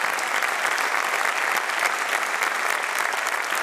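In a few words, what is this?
applause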